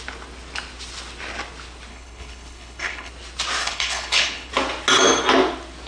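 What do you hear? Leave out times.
Small metal clicks and clinks as a flux-core welding gun is handled at its nozzle end.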